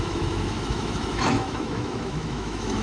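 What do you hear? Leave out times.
Caterpillar hydraulic excavator's diesel engine running steadily under digging work, its low note shifting a couple of times. Now and then a sharp knock comes as the steel bucket works through rocky soil.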